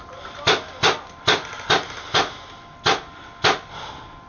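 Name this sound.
airsoft rifle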